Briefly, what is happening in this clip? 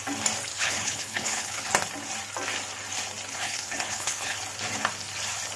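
A tempering of peanuts, dals, chillies and curry leaves sizzling in hot oil in a non-stick wok while a spatula stirs it, with scattered scrapes and clicks through the steady sizzle.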